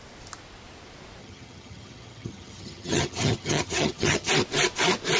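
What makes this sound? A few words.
wood scraping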